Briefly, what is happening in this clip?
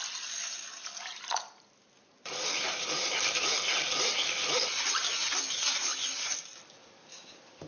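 Short-grain rice being washed with water in a stainless-steel mesh strainer: water splashing and trickling through the grains as they are swished and drained.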